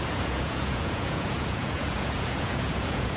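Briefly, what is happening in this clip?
A steady, even hiss of background noise, with no distinct sound standing out.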